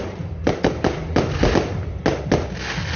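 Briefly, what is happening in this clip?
Aerial fireworks going off.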